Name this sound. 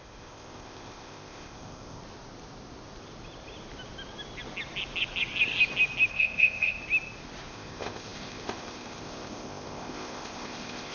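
eagle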